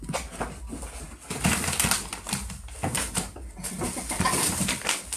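Rustling, scraping and light knocking, many times over, as a baby monkey clambers about, tugging on a cord and on a mosquito net.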